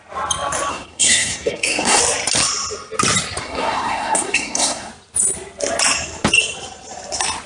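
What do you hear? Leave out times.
Badminton doubles rally: rackets striking the shuttlecock in sharp, irregularly spaced pops, with rubber-soled court shoes squeaking on the court mat.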